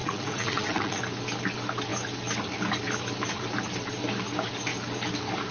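Brastemp top-loading washing machine agitating a load: water sloshes and splashes around the agitator over a steady motor hum.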